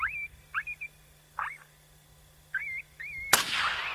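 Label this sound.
predator call, rifle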